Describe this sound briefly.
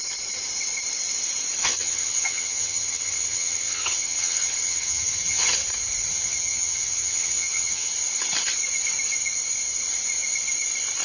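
Chorus of forest insects: several steady high-pitched trills go on together.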